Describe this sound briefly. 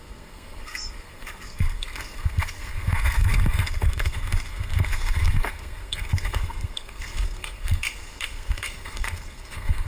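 Trials mountain bike ridden and hopped over grass and wooden obstacles.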